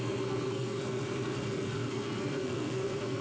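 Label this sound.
exhaust fan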